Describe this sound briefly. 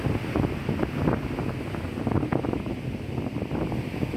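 Surf breaking on a beach, mixed with wind buffeting the microphone: a loud, steady rush with many irregular short pops from the wind.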